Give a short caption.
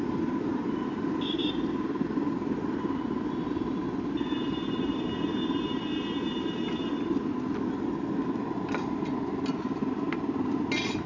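Busy street ambience: a steady rumble of traffic and background voices.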